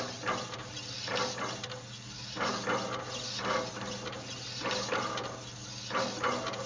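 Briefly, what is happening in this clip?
Coffee printer's inkjet print-head carriage shuttling back and forth as it prints onto a coffee's foam, its motor whirring in short repeated passes over a steady low hum.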